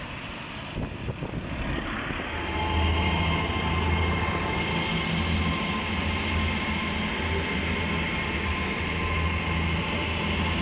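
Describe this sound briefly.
LNER Azuma bi-mode train passing on diesel power.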